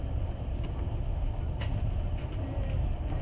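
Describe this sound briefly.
Passenger train running at speed, heard from inside the carriage: a steady low rumble of wheels on the rails and carriage noise.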